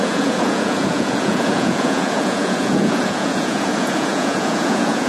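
High waterfall pouring over a cliff into a gorge: a steady, even rushing noise of falling water.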